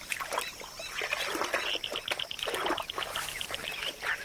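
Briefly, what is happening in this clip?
Water trickling and splashing as an African spoonbill sweeps its bill side to side through shallow water beside a wading black heron. Scattered chirping bird calls come through.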